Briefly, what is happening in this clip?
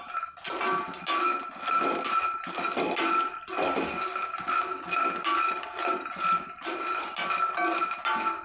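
Puffed lotus seeds (makhana) being stirred and tossed with a spatula in a non-stick pan while they dry-roast.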